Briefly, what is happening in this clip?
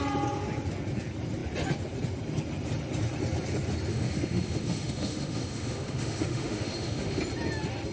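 CC206 diesel-electric locomotive hauling a passenger train sounds its horn.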